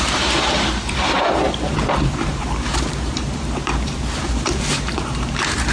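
A person chewing food, with faint mouth clicks and a few small knocks.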